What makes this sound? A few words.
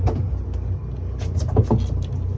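outboard engine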